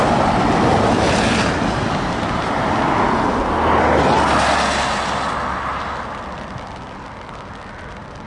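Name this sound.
truck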